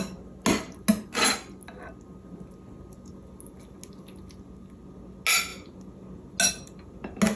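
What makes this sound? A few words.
spoon and dishes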